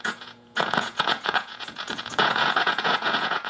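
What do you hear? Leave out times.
Philco tube radio's speaker putting out bursts of scratchy static and crackle over a steady mains hum, coming and going as the tubes are wiggled in their sockets. The noise is a sign of poor contact, which the restorer puts down to corroded pins on the 7A8 loctal tube or a bad socket.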